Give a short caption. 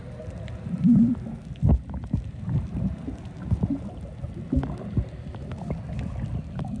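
Muffled underwater noise picked up by a submerged microphone: a low rumble of moving water with many irregular knocks.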